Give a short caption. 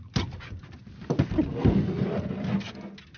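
Thumps and knocks on a fishing boat's deck as a small blue catfish is handled on board.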